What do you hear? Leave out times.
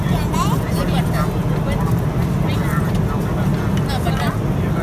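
Steady low drone of a jet airliner's cabin in flight.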